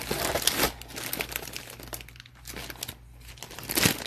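A bag rustling as its contents are pulled out, with a sharp knock about four seconds in.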